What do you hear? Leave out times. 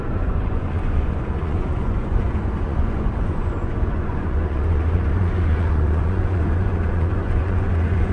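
A car being driven, engine and road noise heard from inside the cabin.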